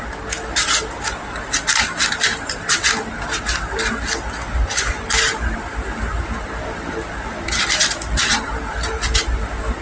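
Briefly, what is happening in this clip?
Keychain Ivy Cube twisty puzzle being turned by hand: irregular clicks and clacks of the plastic pieces as the faces are twisted.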